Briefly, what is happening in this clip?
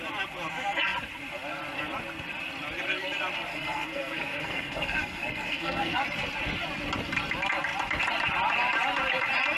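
Indistinct voices of players and people around a football pitch, talking and calling.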